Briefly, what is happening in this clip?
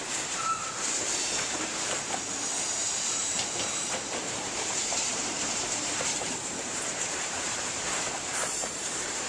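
Freight train cars, double-stack container well cars and flatcars, rolling past close by: a steady loud noise of steel wheels running on the rails.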